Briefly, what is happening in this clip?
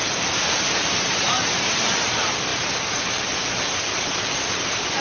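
Waterfall: water pouring over rocks into a shallow pool, a steady, even rush of white water.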